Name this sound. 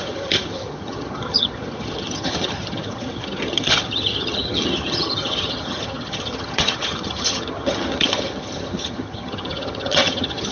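water tap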